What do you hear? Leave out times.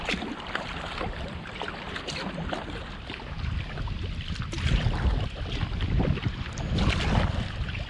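Water splashing and lapping around a kayak under way on a river, with irregular small splashes throughout.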